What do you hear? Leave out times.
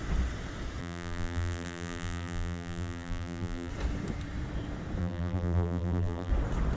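Wind rushing over the microphone of a moving bicycle, with road traffic noise underneath; the noise runs on steadily.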